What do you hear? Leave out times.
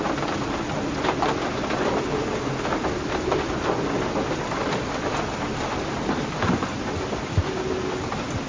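Steady rain falling, with many small drop impacts close by and a low rumble beneath.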